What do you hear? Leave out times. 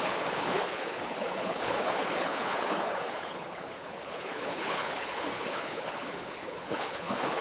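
Sea waves washing against a concrete tetrapod breakwater.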